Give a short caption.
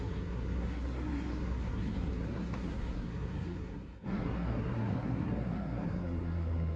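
Side-by-side UTV engine running steadily as it drives along a dirt trail, heard from inside the open cab.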